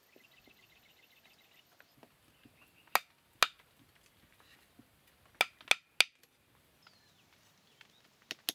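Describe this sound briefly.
Sharp wooden knocks of a stick being driven upright into the ground with a wooden-handled tool: a few single blows.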